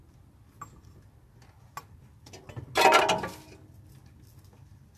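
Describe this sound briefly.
Small metallic clicks from hose clamp pliers gripping a spring hose clamp.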